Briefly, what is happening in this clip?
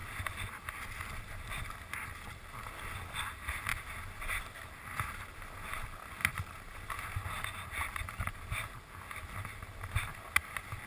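Skis sliding and scraping over snow on a fast downhill run, a continuous hiss with frequent sharp clicks and knocks, heard through a helmet-mounted camera with a low rumble of wind and buffeting.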